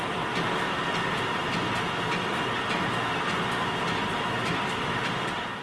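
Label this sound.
room tone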